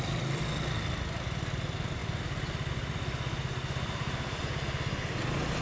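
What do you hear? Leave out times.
Motor scooter's small engine running steadily at low speed, a low rumble throughout as it rides along town streets.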